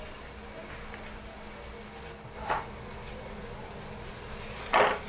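Coconut oil sizzling steadily under a stuffed plantain shallow-frying in a non-stick pan. A wooden spatula and fork work the plantain, with two brief knocks against the pan, the second, about four and a half seconds in, the louder.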